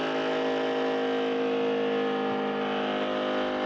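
Loud, steady machine drone holding one pitch, like an engine or motor running.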